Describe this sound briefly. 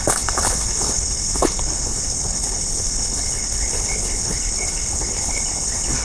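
Steady high-pitched insect chorus.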